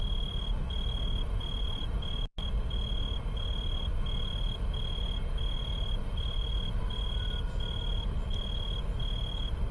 Mediapark, Köln - trains and tree crickets
(Tascam iXJ2 / iphone / Primo EM172)
Köln, Germany, 30 July 2019